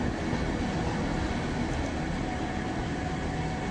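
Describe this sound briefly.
The electric rack-railway train of the Gornergrat line running uphill, heard from aboard as a steady rumble of wheels and drive with a faint, even whine.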